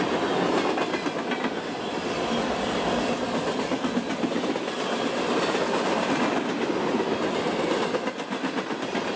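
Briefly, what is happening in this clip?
Horn of a CSX freight train's lead GE ES40DC locomotive sounding two long blasts.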